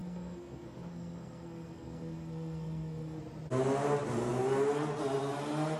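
2014 Suzuki GSX-R750's inline-four engine running on a chassis dyno through a cat-deleted M4 slip-on exhaust. It holds a steady note at first, then about four seconds in turns suddenly much louder, revving with the pitch rising and wavering.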